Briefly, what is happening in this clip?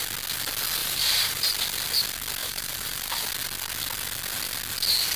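Gloved hands handling a plastic electrical connector and its wiring: small scattered clicks and rustles over a steady hiss.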